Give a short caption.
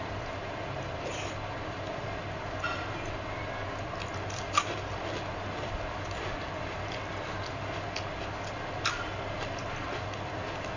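Hand-eating sounds: fingers mixing curry into rice with faint wet clicks, and sharp crunches of a fried rice crisp being bitten.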